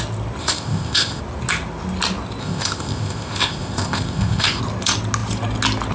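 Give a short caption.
Close-miked chewing of stir-fried beef and vegetables.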